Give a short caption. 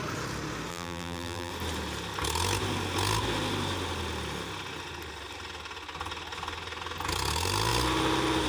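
Farm tractor's diesel engine pulling a loaded sugarcane trailer.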